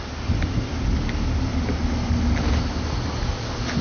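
Wind buffeting the microphone, a low uneven rumble. A faint steady hum joins partway through.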